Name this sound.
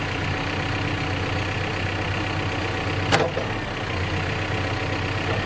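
backhoe loader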